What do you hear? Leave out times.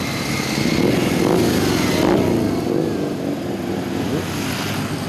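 Engines of many motorcycles riding past close by one after another, each revving up and dropping in pitch as it goes by.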